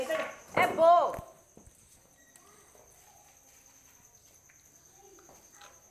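A young buffalo calf bawling once, loudly, rising and then falling in pitch about a second in, as it is held and dosed with mustard oil for constipation.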